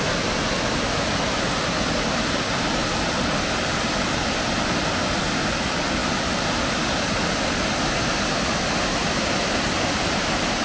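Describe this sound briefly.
Steady rushing of a large tiered waterfall cascading over rock ledges.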